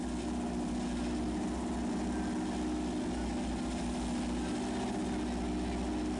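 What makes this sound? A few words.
car engine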